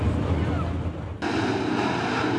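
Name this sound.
race car engine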